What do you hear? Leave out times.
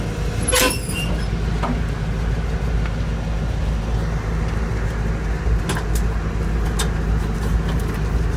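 Ford 460 big-block V8 gas engine idling steadily.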